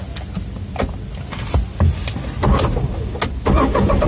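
Car being started from cold: a few light clicks from the key and ignition, then the starter begins cranking the engine near the end, with a low rumble building as it is about to catch.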